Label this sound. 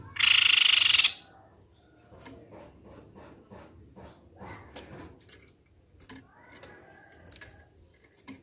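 babbler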